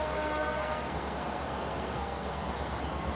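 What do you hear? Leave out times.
Two SD40-3 diesel-electric locomotives with EMD two-stroke diesels working hard under a heavy freight train: a steady low, fast-pulsing drone.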